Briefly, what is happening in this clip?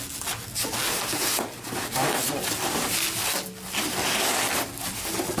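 A plastic-wrapped roller shade being slid out of a long cardboard box: repeated rubbing and rustling of cardboard and plastic.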